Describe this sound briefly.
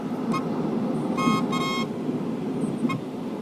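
Road traffic running steadily, with vehicle horns.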